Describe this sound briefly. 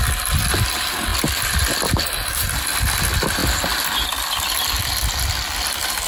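Small battery model rail truck running along garden railway track, its wheels giving a few sharp clicks at rail joints, over wind rumbling on the microphone.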